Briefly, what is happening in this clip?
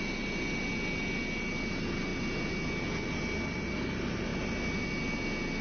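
Steady engine and airflow noise heard inside a passenger aircraft's cabin in flight, with a thin, constant high whine over a dense low rumble.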